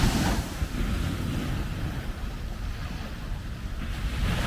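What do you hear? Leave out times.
Small ocean waves breaking on a sandy shore and washing up the beach.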